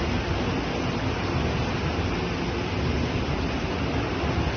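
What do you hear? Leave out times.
Seoul Line 3 subway train running through the platform behind closed screen doors.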